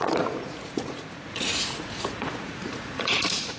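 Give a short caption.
Leak-detection foam sprayed onto a refrigerant coil in irregular hissing bursts.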